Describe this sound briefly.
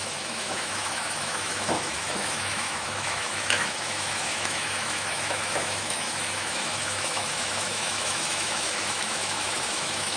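Chicken pieces sizzling steadily as they braise in oil and spiced gravy in a pan, with a few short scrapes and knocks of a plastic spatula stirring them against the pan.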